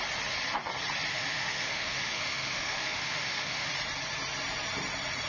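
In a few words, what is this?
sawmill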